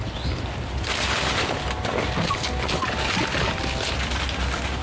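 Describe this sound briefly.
Puppies' paws pattering and scrabbling on the dried-mud steps of a dog house.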